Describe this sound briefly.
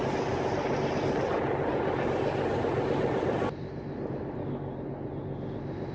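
Steady engine drone of the ferry underfoot mixed with wind rushing over the microphone.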